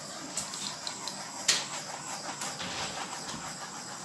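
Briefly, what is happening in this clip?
Handheld blowtorch flame hissing steadily as it is passed over wet acrylic pour paint, with a few light clicks.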